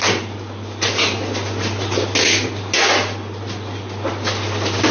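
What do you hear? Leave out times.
Scissors snipping and cutting through the packing tape and cardboard wrapping of a parcel, with rustling and crackling of the cardboard as it is handled: irregular short sharp sounds, a dozen or so.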